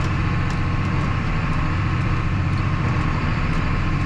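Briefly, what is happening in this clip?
John Deere 8110 tractor's six-cylinder diesel engine running as the tractor is driven, heard from inside the cab.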